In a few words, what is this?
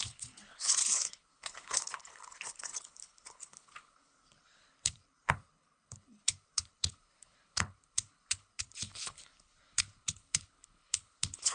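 knocking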